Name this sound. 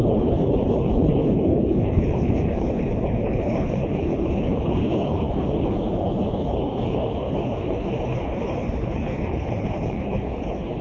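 wind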